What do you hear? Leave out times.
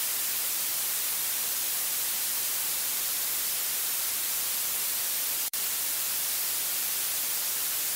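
Loud, steady white-noise hiss of TV static.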